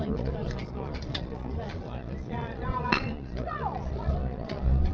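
Spectators talking beside a baseball field, with a sharp crack about two and a half seconds in, a bat hitting a pitched ball, followed by calls and shouts as the ball is put in play.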